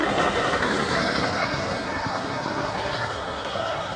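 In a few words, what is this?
vehicle engine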